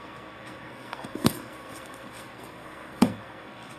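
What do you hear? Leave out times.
A few small knocks and clicks of painting materials being handled and set down on a table.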